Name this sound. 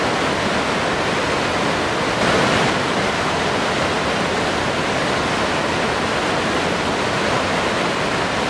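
waterfall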